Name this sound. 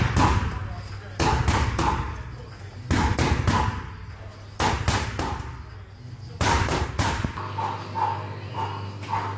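punching bag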